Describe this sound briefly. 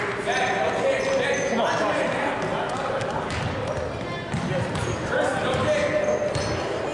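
A basketball being dribbled on a hardwood gym floor during play, with indistinct voices of players and spectators, all echoing in a large gym.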